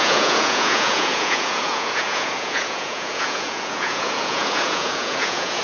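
Small sea waves breaking and washing up a sand-and-pebble shore, a steady surf noise.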